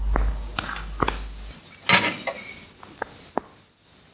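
Handling noise from vintage Philips oval TV speakers being picked up and turned: scattered clicks and knocks against their metal frames, the loudest about two seconds in. A low hum runs under the first second and a half and then stops.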